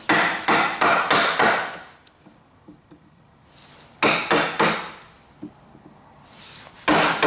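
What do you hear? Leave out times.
Wooden mallet striking a mortising chisel as it chops waste wood down to the knife line of a dovetail socket. Four runs of quick blows, separated by short pauses.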